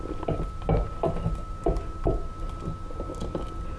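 Silicone spatula stirring and scraping a thick, pudding-like mix of melted-and-cooled stearic acid and grapeseed oil around a glass bowl: soft, wet strokes about two a second.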